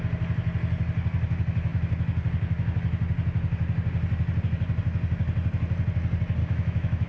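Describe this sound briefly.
A boat's engine running steadily at low revs: a constant low drone with a fast, even throb, heard close up from on board.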